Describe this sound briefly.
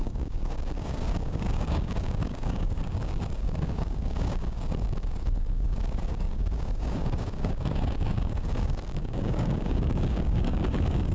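Hurricane wind buffeting the microphone, a loud, steady, deep rumble that does not let up, with surf and storm surge washing underneath.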